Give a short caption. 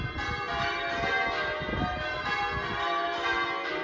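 Church bells ringing, a steady run of overlapping strikes in the manner of English change ringing.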